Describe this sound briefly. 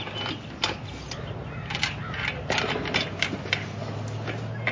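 Irregular metallic clicking and ratcheting from a hand tool working the handlebar stem of a BMX bike as it is set up for riding.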